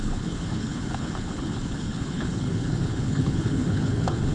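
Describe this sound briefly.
Boeing 777-300ER's GE90 jet engines at taxi power heard from inside the cabin: a steady low rumble with a faint steady whine.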